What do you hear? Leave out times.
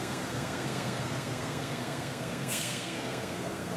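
Electric trolleybuses of the Tateyama Tunnel Trolleybus moving through the tunnel station.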